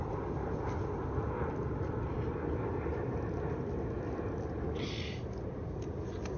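Steady low background rumble at an even level, with a brief hissing rustle about four and a half seconds in.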